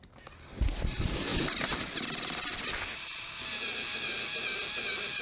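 Motorized toy train engines running with a steady whir of small electric motors and gears, with a high whine throughout, as the two engines push nose to nose against each other. A few knocks about a second in.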